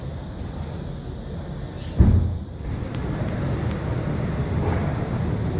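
Steady low rumble of outdoor street noise, with one sudden loud thump a little over one and a half seconds in.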